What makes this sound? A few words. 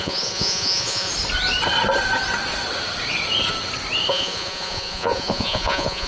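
wooden poles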